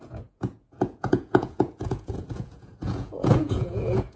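Scissors cutting through plastic packing tape on a cardboard shipping box: a quick run of sharp snipping clicks, about four or five a second, then a denser stretch of cutting and rustling against the cardboard.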